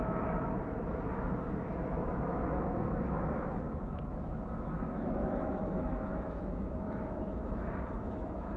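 Jet engine noise of a Boeing 777-300ER's two General Electric GE90-115B turbofans as it climbs away after takeoff: a deep, steady rumble with a faint humming tone that comes and goes, slowly fading.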